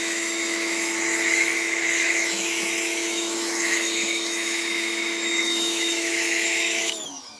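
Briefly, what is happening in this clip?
Pressure washer running while it sprays snow foam through a foam cannon: a steady motor whine over the hiss of the spray.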